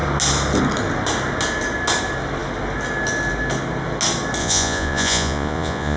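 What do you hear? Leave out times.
Kinetic sculpture of hanging motorized units swinging thin rods.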